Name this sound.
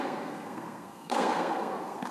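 tennis racket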